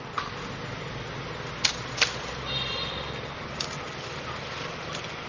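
Forest background with a steady high-pitched whine and hiss, broken by a few sharp clicks or snaps (two close together about one and a half seconds in, another about three and a half seconds in) and a brief high chirp around two and a half seconds in.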